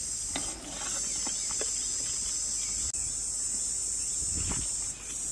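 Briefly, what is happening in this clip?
Insects shrill steadily, broken by a few short knocks and clicks.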